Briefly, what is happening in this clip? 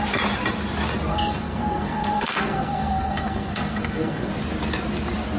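Metal forks and chopsticks clinking and scraping on ceramic plates and a bowl, in scattered sharp clicks.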